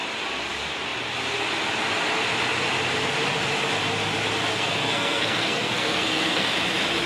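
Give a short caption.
JR Kyushu KiHa 185 series diesel multiple unit pulling away, its diesel engines roaring hard under load with a faint whine rising in pitch.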